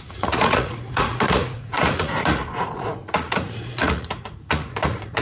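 Irregular clicks, taps and knocks of a carbon fiber rear diffuser being handled and pressed into place against a car's rear bumper during fitting.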